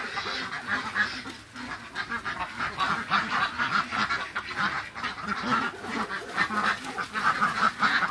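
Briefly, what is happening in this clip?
A large flock of domestic ducks quacking continuously, with many calls overlapping into a dense chorus.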